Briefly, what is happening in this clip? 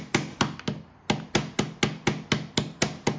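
Wooden rolling pin bruising lemongrass stalks on a bamboo cutting board.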